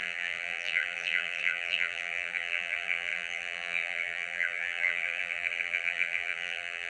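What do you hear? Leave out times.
Nightingale singing.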